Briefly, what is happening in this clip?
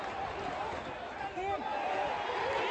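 Football stadium home crowd cheering and shouting as their team scores a goal, with voices yelling close to the microphone.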